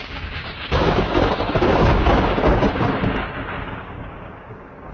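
Thunder: a sudden loud crack about a second in, then a long rumble that slowly dies away.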